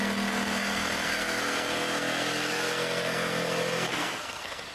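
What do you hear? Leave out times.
Bosch electric jigsaw cutting a curve through a thick wooden board, running steadily.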